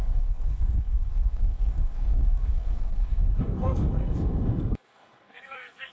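Heavy wind buffeting on the microphone, a deep, loud rumble that cuts off suddenly about four and a half seconds in.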